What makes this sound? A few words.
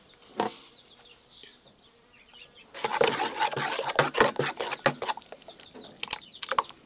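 water pouring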